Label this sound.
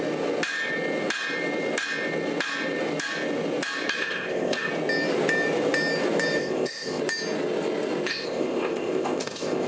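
hammer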